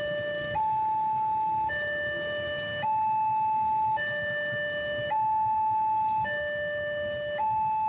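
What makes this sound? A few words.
level crossing alarm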